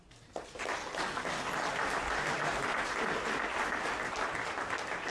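Audience applauding, rising quickly a little under half a second in, holding steady, and fading out near the end, in response to a speaker finishing his remarks.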